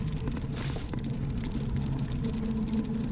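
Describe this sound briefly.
Mountain bike riding fast down a dirt singletrack: a steady rush of wind on the microphone with the rumble of the tyres and frequent knocks and rattles as the bike bounces over bumps.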